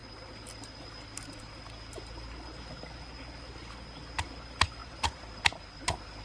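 A pestle pounding chilies and garlic in a stone mortar: about six sharp strikes, two or three a second, beginning about four seconds in. Under it runs the steady trickle of a stream, with a few faint clicks from garlic being peeled before the pounding starts.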